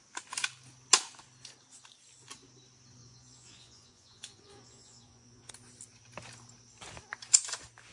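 Sharp metallic clicks and clacks of an AR-10 rifle being handled and readied to fire, with the loudest about a second in and twice near the end.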